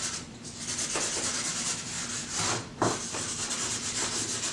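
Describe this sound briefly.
Stick of homemade wood charcoal scratching and rubbing across brown paper taped to a wall, in repeated strokes.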